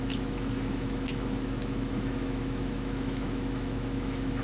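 Steady low electrical hum of the room, with a few faint soft clicks and ticks from fingers handling a small silicone dice mold.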